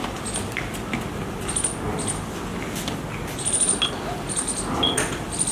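Murrah buffaloes and a calf moving about in a sandy pen: scattered small knocks and rustles, with short high chirps now and then.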